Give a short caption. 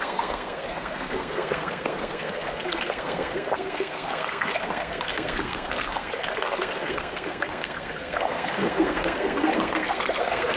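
Shallow stream babbling over a riffle, a steady rush of flowing water.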